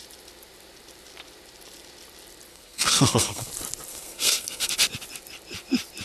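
A man laughing: quiet for about three seconds, then a loud burst of laughter followed by a string of shorter, breathy chuckles.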